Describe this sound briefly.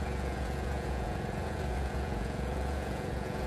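Sugarcane juice crushing machine running steadily with a loud, low mechanical drone while pressing cane.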